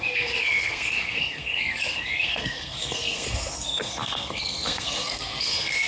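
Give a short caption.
Songbirds singing faintly in hedgerow and trees.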